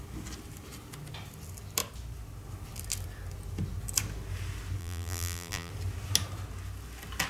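Scattered small clicks and taps of hand tools working on a phone, over a low steady hum.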